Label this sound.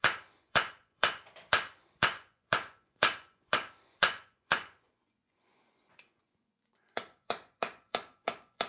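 hammer on anvil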